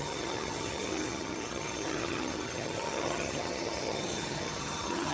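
Dyson V7 cordless stick vacuum running steadily, a steady rush of air with a thin motor whine, as its cleaner head is pushed over rug and carpet.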